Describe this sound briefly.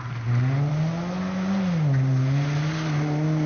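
Small four-cylinder rally hatchbacks (a Suzuki Swift, a Fiat Seicento, a Peugeot 106) driven flat out one after another, their engines revving high and dropping again and again as they change gear and lift off into corners.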